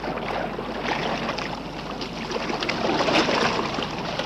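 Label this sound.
water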